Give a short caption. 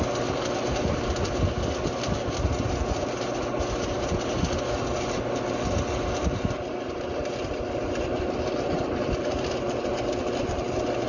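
A Lincoln Idealarc 250 transformer welder under heavy load hums steadily, drawing about 40 amps from the 240-volt circuit, with a crackling hiss over the hum.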